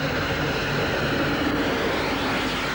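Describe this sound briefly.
A train running.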